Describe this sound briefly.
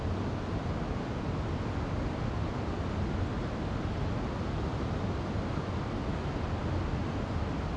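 Steady rush of a forest stream cascading over rocks, an even, unbroken water noise with a deep rumble underneath.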